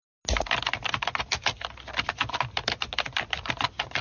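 Computer keyboard typing: a quick, uneven run of key clicks that starts about half a second in and keeps going.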